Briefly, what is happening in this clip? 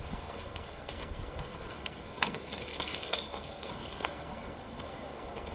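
Small metal bolts clicking and clinking as fingers lift them out of an LPG vaporizer's cover: a few sharp, scattered clicks over a faint steady low hum.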